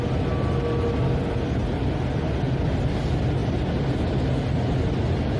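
Metro train carriage running noise heard from inside while the train moves along its track: a steady low rumble with a faint whine that comes and goes.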